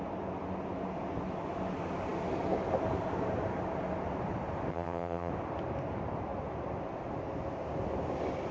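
Road traffic on a bridge: a steady rushing noise, with a van driving past that is loudest about two and a half seconds in.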